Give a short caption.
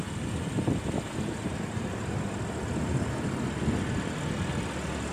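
2012 Audi A8 L idling, heard from outside close to the front of the car, under a steady rushing outdoor noise.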